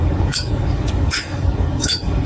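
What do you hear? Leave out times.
Zippo 88th Anniversary lighter's brass-core chrome case, its hinged lid flicked open and snapped shut again and again.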